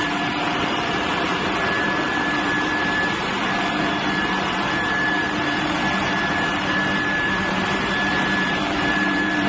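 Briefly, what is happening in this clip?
Steel-billet induction heating furnace line running: a steady, loud machine noise with a constant high-pitched whine and a lower hum under it.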